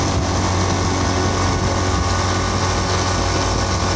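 Outboard motor running steadily at speed, driving an aluminium fishing boat, with a constant rush of wind and water.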